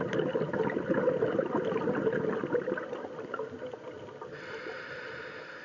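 A scuba diver's exhaled bubbles gurgling and crackling out of the regulator for about three to four seconds, easing off, then a hiss near the end as the next breath is drawn through the regulator.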